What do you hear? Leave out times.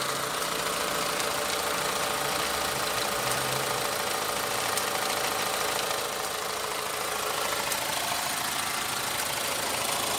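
Nissan Navara's 2.3-litre four-cylinder diesel idling steadily with the bonnet open.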